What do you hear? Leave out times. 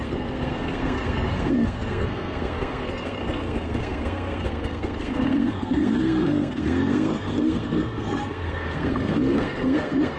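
Off-road motorcycle engine running under way.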